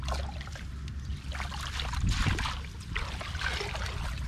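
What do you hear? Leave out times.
Muddy water sloshing and splashing in irregular bursts as hands and a woven bamboo basket scoop through a shallow puddle.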